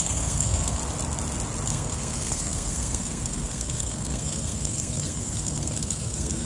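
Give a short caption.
Fish sizzling over hot charcoal in a kettle grill: a steady hiss with a few short crackles and pops.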